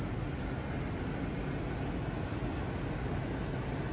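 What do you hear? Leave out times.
Steady road noise inside a moving car's cabin on a wet highway: a low rumble of engine and tyres.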